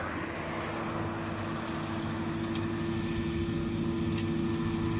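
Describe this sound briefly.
Tractor engine running under load, driving a rear-mounted flail mulcher through tall grass and weeds: a steady hum with a crushing, chopping noise.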